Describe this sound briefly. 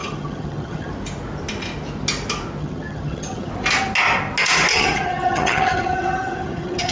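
Clicking and clinking of small bolts, nuts and a tool being fitted and tightened on a CNC table leg's angle gusset and aluminium extrusion frame.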